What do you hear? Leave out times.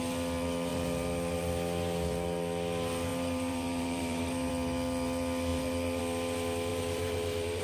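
Two-stroke engine of a Sumo backpack brush cutter running steadily under throttle while trimming grass.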